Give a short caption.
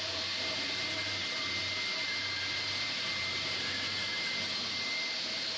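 LINAX floor grinder running steadily as its rotating disc head grinds a concrete floor, together with the hiss of its dust-collector vacuum. A steady high whine sits over the noise, which does not let up.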